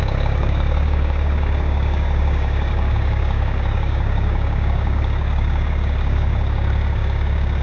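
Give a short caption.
Vehicle engine idling: a steady low drone that shifts in pitch a few times, heard from inside a stationary pickup's cab.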